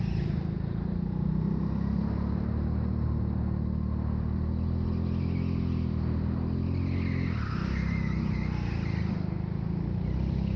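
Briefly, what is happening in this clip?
Go-kart engine running under load on track, its pitch drifting up and down with the throttle through the lap.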